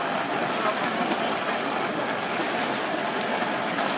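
Steady hiss of water spraying from a hose and splashing onto wet pavement.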